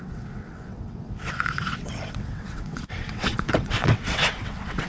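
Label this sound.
footsteps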